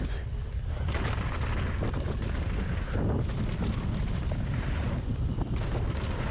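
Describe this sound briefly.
Mountain bike riding fast down a dirt trail: a steady heavy rumble of wind buffeting the action camera's microphone and knobby tyres on dirt, with frequent rattles and knocks from the bike over bumps.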